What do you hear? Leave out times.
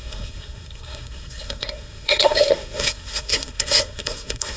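A few light clicks and knocks from objects being handled on a wooden picnic table, a glass jar and a plastic PVA mesh tube among them.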